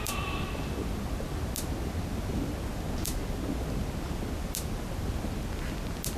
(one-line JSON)
{"title": "Beselich, Niedertiefenbach - electrical fence", "date": "2012-07-01 23:15:00", "description": "an electrical fence produces a sparkover in the moistly grass.\n(Sony PCM D50)", "latitude": "50.45", "longitude": "8.14", "altitude": "251", "timezone": "Europe/Berlin"}